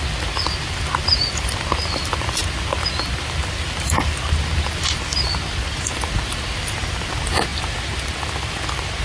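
Baby monkey biting and chewing a piece of mango: scattered small wet clicks and smacks, with two sharp, much louder ones about three and a half and seven seconds in. Faint bird chirps behind.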